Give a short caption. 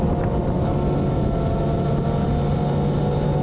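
Honda CBR900RR's inline-four engine under hard riding. Its pitch climbs and drops again several times as it accelerates and shifts, over heavy wind rush on the bike-mounted microphone.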